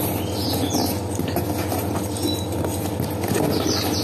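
Hands handling a cardboard parcel box: scattered light knocks and scrapes on the cardboard, a cluster of them about three seconds in. Birds chirp in the background.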